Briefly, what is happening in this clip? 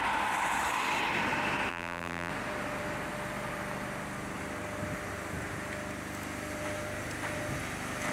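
Truck-mounted ladder lift lowering a piano.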